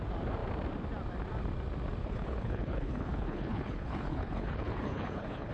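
KTM RC 390's single-cylinder engine running under heavy wind rush on the microphone as the motorcycle rides at around 40 km/h and slows.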